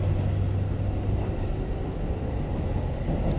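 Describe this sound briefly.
Seibu Tamako Line train running, heard from inside the passenger car: a steady low noise from the wheels and running gear.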